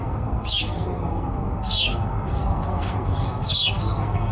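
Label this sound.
bird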